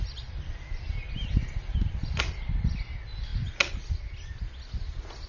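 Low, uneven wind rumble on the microphone, broken by three sharp clicks, with faint bird chirps in the background.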